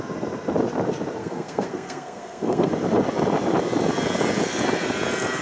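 A tram running, heard from inside the car: a steady rumble and rattle of wheels on track with a faint falling motor whine. It gets louder about two seconds in.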